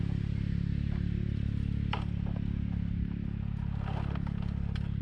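A small engine running steadily at a constant speed, with a sharp knock about two seconds in and a few lighter clatters a little later.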